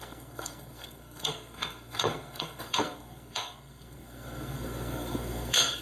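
Table knife and fork cutting an omelette on a ceramic plate: a run of short scrapes and clinks against the plate, then one sharper clink near the end.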